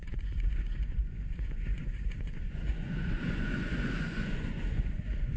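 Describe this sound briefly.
Wind buffeting the microphone of a skier's body-worn camera.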